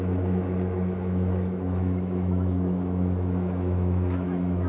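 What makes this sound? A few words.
ship horn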